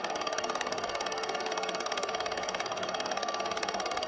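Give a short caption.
8mm film projector running: a steady mechanical whirr with a constant hum that does not change.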